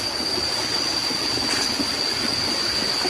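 Steady outdoor rushing noise under a constant high-pitched insect drone, such as crickets.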